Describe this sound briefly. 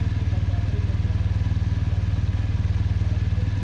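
BMW R1250 GS's boxer-twin engine idling steadily, a low, even pulsing. Faint voices in the background.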